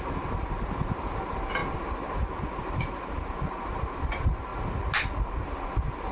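Steady running of a room fan, its air buffeting the microphone, with a faint steady hum. A few light clicks come from the air rifle's metal action as it is fitted into its wooden stock.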